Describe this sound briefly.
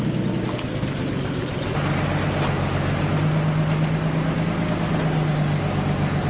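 Pickup truck engine running while driving, a steady low engine sound with road noise.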